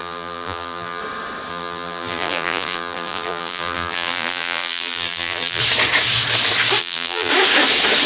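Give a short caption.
A cloth wiping foam cleaner off an amplifier's top cover in irregular back-and-forth rubbing strokes.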